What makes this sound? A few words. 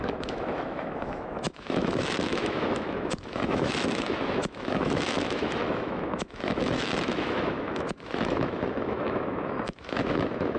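fireworks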